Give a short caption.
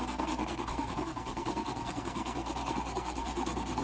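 Grey coloured pencil shading on drawing-pad paper: a steady, rapid scratching of short back-and-forth strokes, with a low steady hum underneath.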